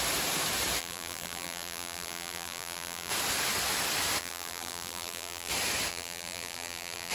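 Small waterfall cascading over rocks: a steady rush of water, growing slightly fainter toward the end.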